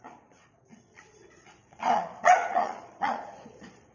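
Shih tzu puppy barking: about two quiet seconds, then a run of three or four short, high barks in the second half.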